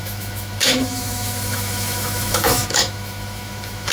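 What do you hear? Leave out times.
Transport keys of a Rostov-105 reel-to-reel tape deck being pressed, each giving a sharp mechanical click.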